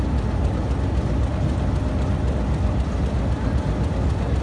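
Steady low rumble of a passenger train standing at a station platform.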